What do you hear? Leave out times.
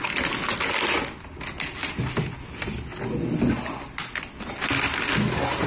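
Motherboard packaging being handled: a plastic anti-static bag and bagged accessories rustling and crinkling, mixed with a string of sharp clicks and knocks as parts and cardboard are moved and set down on the table.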